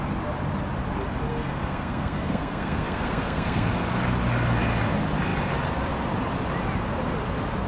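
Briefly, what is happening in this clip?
City street ambience: traffic running on the street beside the plaza.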